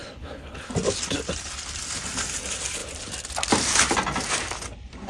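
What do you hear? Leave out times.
Aluminium foil crinkling in irregular bursts as foil-wrapped fish parcels are handled and laid on a wire barbecue grill.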